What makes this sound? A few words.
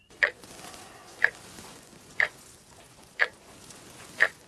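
clock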